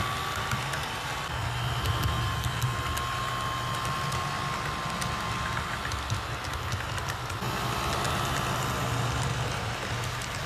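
Model freight train running on layout track: a steady electric motor hum with a faint whine, and frequent light clicks of metal wheels passing over the rail joints.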